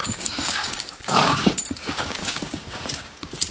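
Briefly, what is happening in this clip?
Beagle puppy's play growls and yips, in short irregular bursts, as it wrestles with and mouths a man's hand.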